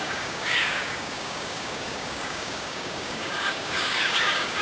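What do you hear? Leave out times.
Scarlet macaws giving harsh squawking calls.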